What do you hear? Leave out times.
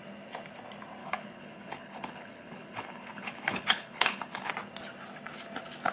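Irregular clicks, metal clinks and rustles of hands handling bolts, tools and a skid plate on a motorcycle's underside. A low steady hum runs underneath.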